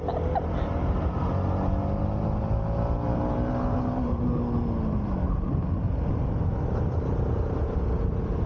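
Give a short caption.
Single-cylinder sport motorcycle engine pulling up through the revs as the bike speeds up.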